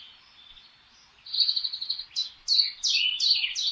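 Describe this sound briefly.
Songbirds singing: an unbroken string of short chirps and warbled phrases.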